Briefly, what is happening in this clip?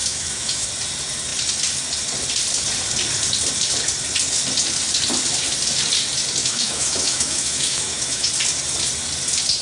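Water running steadily from a bathroom tap.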